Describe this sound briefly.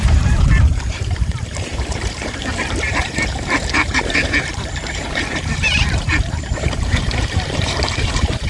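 Geese honking, with duck calls among them, in repeated short calls.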